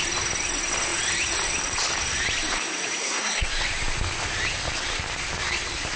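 Outdoor chorus of calling insects or frogs: a short rising chirp repeating about twice a second over an even hiss and a thin steady high whine, with a few soft knocks around the middle.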